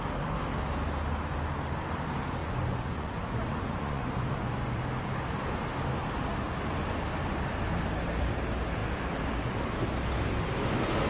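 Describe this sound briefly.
Steady city road traffic.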